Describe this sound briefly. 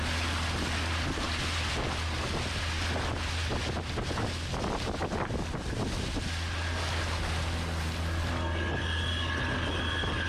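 Speedboat engine running at a steady pitch with a low drone.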